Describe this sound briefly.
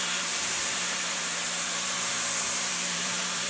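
CNC milling machine's spindle and small end mill 3D-surfacing an aluminium part: a steady machining sound with several held tones over a hiss.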